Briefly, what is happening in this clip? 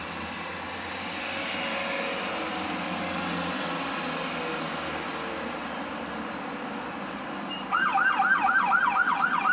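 Steady road traffic noise.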